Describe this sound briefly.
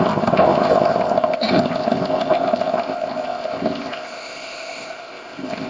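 Scuba breathing through a regulator underwater: a short hiss on each inhale.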